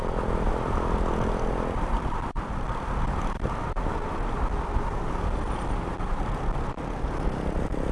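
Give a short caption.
Motorcycle engine running while riding, under steady wind rush on the microphone.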